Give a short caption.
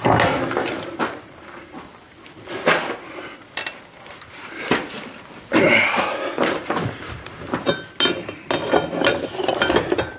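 Half-inch steel rebar clamped in a bench vise being bent with a steel bending bar.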